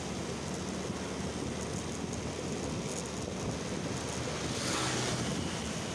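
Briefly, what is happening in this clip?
Wind buffeting the microphone of a moving motor scooter, over the steady hum of its engine and the road.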